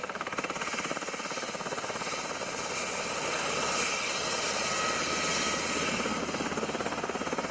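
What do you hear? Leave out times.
Sikorsky UH-60 Black Hawk helicopter running on the ground with its rotors turning: steady, rhythmic rotor chop over the whine of its twin turboshaft engines.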